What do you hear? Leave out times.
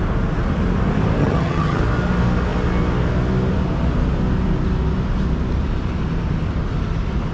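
Busy city street ambience: a steady rumble of road traffic, with vehicles passing.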